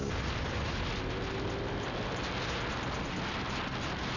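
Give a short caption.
Motorcycle engine held at high revs, a steady drone as the bike pulls away hard.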